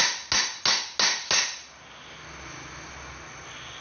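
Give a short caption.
Electric drill boring into a steel bracket clamped in a vise, the bit squealing with a wavering pitch.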